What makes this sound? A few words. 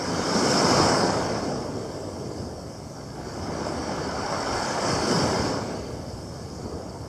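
ocean waves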